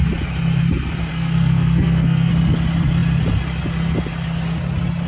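A vehicle engine idling, a steady low drone.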